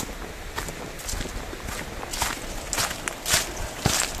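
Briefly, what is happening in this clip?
A hiker's footsteps on a wet, muddy trail.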